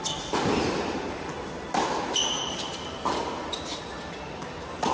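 Tennis rally on an indoor hard court: a ball struck by rackets and bouncing, four sharp echoing pops about a second and a half apart, the loudest about two seconds in. Short high squeaks of court shoes twice between the hits.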